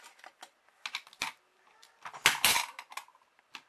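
Plastic pawns clicking and tapping as they are moved along the pegholes of a plastic Pop 'n' Hop game board, with a louder clatter about two and a half seconds in.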